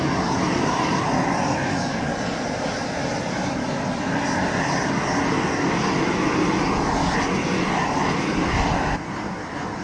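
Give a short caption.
Propane shrink-wrap heat gun running steadily as it shrinks the plastic cover down onto the boat.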